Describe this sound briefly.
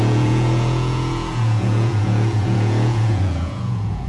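Pickup truck engine held at high revs while doing a burnout, spinning the rear tire in thick smoke.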